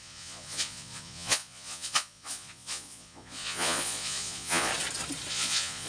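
A machete chopping green forage leaves on a block, about four sharp strikes spaced less than a second apart. Then a longer rustle of a pile of long green leaves being handled and shifted.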